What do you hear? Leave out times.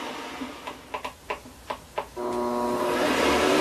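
Tefal ActiFry hot-air fryer: a few clicks as the lid is shut.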